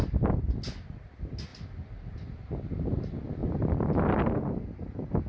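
Wind noise on the microphone: an uneven low rumble that swells about four seconds in, with a few short hissing bursts in the first two seconds.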